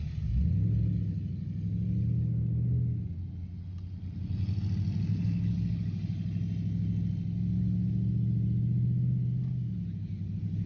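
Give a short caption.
Low-speed rumble of a 1962 Dodge Custom 880's V8 engine and exhaust while cruising.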